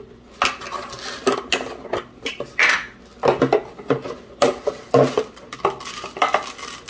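Metal teaspoon clinking and scraping against a large plastic spice jar while scooping out coriander seeds, heard as irregular sharp clicks and knocks with a few louder clacks of the jar being handled.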